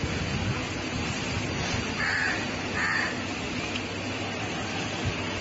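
Crow cawing faintly, two short caws about two and two and a half seconds in.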